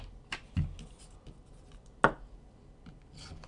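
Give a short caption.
Trading-card boxes and packs being handled on a table: scattered light scratches and clicks.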